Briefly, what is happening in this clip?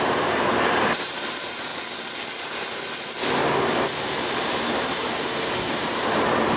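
MIG welding arc crackling and sizzling as steel leg braces are welded to a steel box.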